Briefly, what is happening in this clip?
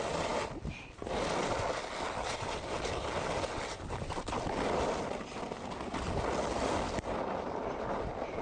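Snowboard sliding and carving through soft snow: a continuous scraping hiss of the board's base and edges on snow that swells and eases with each turn.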